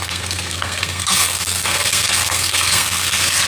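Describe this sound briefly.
Ground meat and mushrooms sizzling in a stainless steel wok.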